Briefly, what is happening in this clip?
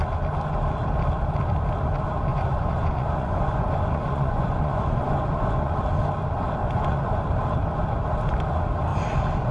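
Steady wind rush and road noise from riding a road bike at speed, with wind buffeting the action camera's microphone, and a few faint ticks now and then.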